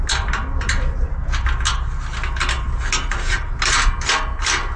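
Hand tool work on metal: an irregular run of sharp metallic clicks, about three or four a second, the loudest near the end, over a steady low hum.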